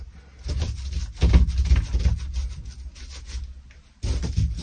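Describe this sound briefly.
A 4-inch microfiber paint roller rolling wet paint onto a six-panel door in repeated back-and-forth strokes, a steady rubbing sound with short breaks between passes.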